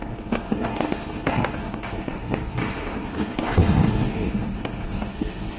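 Diwali fireworks and firecrackers going off: a continual scatter of pops and cracks, with one louder deep boom about three and a half seconds in.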